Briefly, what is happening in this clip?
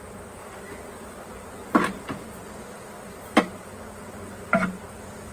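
Honeybees buzzing as a low steady hum around an open hive, broken by about eight irregular wooden knocks and clunks as hive frames are lifted and set into a wooden hive box.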